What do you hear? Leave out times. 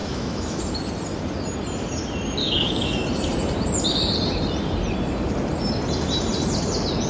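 Small birds chirping and trilling on and off, high and brief, over a steady low background noise.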